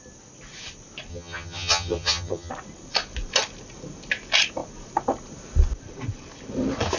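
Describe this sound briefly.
Calf suckling at a cow's udder while the cattle shift in the stall: irregular short wet clicks and knocks, a few with a dull low thud.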